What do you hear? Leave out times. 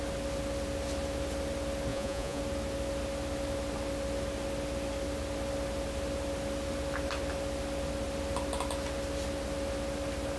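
A steady hum of two held tones, one an octave above the other, unchanged throughout.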